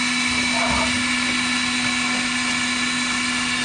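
Dremel Digilab 3D45 3D printer running during a filament change: a steady machine hum with a low drone and several steady high whines, from its fans and extruder motor as the heated extruder pushes out the old filament.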